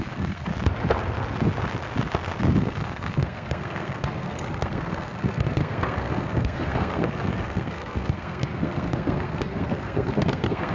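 Daytime fireworks display: aerial shells and salutes bursting in a dense run of overlapping bangs over a continuous low rumble.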